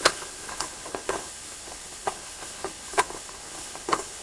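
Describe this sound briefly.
Screwdriver clicking and scraping against a plastic circuit-breaker box.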